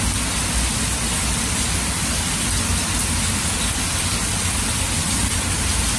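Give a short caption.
Steady rain falling onto water and grass: an even, constant hiss with a low rumble underneath.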